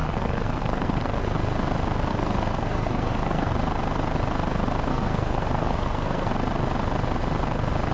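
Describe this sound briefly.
A steady, even low rumble of background noise with no distinct events.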